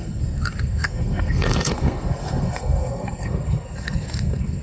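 A monkey biting and chewing an ear of corn, the kernels crunching in short crackles, loudest a little under two seconds in.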